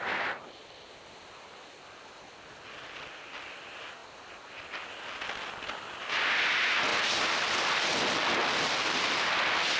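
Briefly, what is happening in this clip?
Wind rushing over a skier's action-camera microphone, with skis hissing and scraping over groomed snow.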